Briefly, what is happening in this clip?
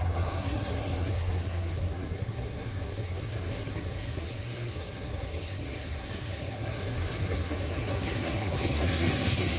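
A BNSF diesel locomotive leading a coal train approaches and passes.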